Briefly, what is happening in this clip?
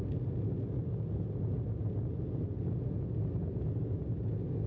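Jet airliner cabin noise while the aircraft rolls along the runway: a loud, steady low rumble of engines and wheels.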